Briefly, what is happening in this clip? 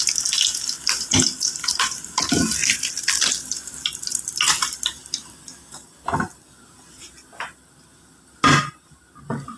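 Slices of Spam sizzling and crackling in hot oil in a frying pan, with spatula scrapes.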